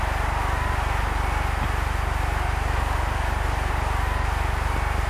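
Steady hiss with a low hum: the background noise of an old film soundtrack.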